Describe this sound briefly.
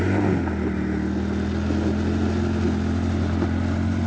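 Small quad ATV engine running at low, slightly wavering revs.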